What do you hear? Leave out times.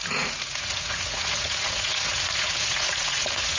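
Ginger paste and green chillies sizzling in hot oil in a kadai, stirred with a wooden spatula, with a couple of knocks against the pan.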